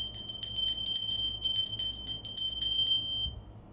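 A small metal bell rung rapidly, about eight quick strikes a second over a high, bright ringing tone, stopping about three seconds in and then dying away.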